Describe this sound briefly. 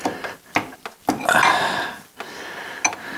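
Open-end wrench clinking and scraping against a nut and the steel of a tractor's hydraulic steering cylinder as it is worked in short turns: irregular sharp metal clicks.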